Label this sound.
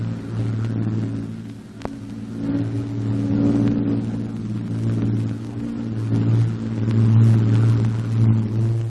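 aircraft engine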